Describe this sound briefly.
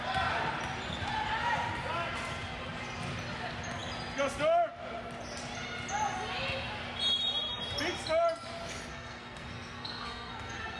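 Basketball game sounds in a large, echoing gym: a ball dribbling and bouncing on a hardwood court amid indistinct voices of players and spectators, over a steady low hum. Two brief louder sounds stand out late on.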